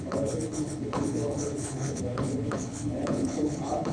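A stylus writing on the glass of an interactive whiteboard screen: light scratchy pen strokes with several sharp taps of the tip as words are written.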